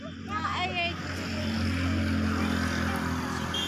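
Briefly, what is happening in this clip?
Street traffic noise.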